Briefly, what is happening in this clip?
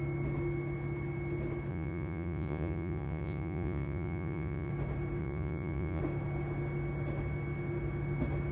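Tosa Kuroshio Railway 8000-series diesel railcar on the move: a steady engine drone with a whining tone over the rumble of the wheels.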